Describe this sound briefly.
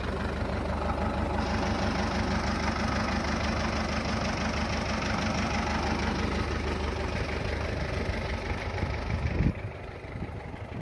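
Massey Ferguson 25 tractor engine idling steadily.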